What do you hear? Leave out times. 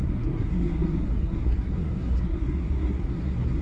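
Cabin noise of a Boeing 737-800 taxiing after landing: a steady low rumble from its CFM56 engines at idle thrust and the airframe rolling, with a held hum.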